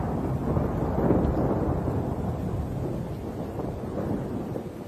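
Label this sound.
thunder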